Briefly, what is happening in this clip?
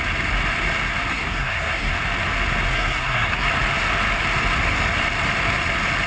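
BMW touring motorcycle under way: wind rushing over the microphone with the engine and tyres running underneath.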